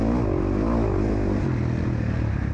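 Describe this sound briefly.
KTM SX-F 250 dirt bike's single-cylinder four-stroke engine revving up and down continuously as it is ridden around the track.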